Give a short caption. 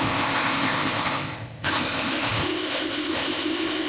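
Countertop electric blender grinding a thick dried-fish chutney paste.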